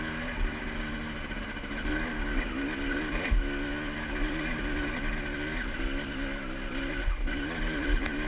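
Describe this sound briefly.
Honda CR250 single-cylinder two-stroke dirt-bike engine revving hard and rising and falling in pitch under load as it climbs a loose, rocky slope, heard from the rider's helmet.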